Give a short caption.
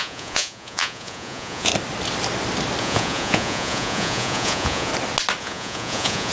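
Chocolate-bar squishy toys cracking as they are bent between the fingers: about twenty sharp, separate snaps at irregular intervals.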